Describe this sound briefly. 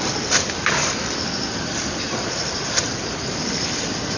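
Steady high-pitched buzzing of insects, with scattered faint clicks.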